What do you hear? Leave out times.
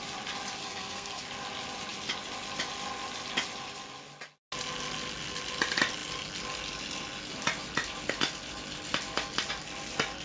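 High-voltage arcs from a microwave oven transformer sizzling and crackling inside a plasma TV panel's glass, over a steady electrical hum.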